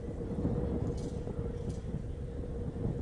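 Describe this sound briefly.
Steady low rumble of a vehicle rolling slowly along a street.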